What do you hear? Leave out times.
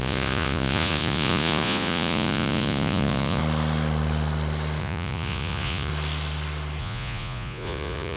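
Bücker 131 Jungmann biplane (Tatra T.131PA) with its LOM M332AK four-cylinder inline engine and propeller running at high power on the take-off run and climb, the pitch falling as it passes. It is heard again on a low flyby, pitch falling as it goes past.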